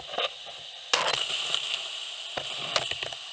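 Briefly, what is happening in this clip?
Gutter vacuum running, heard as a steady rushing hiss down its carbon-fibre pole and hose.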